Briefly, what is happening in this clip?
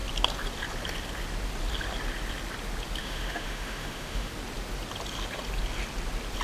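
Canoe paddle strokes in lake water: the blade swishing through and dripping as it comes out, with water moving along the hull, over a constant low rumble.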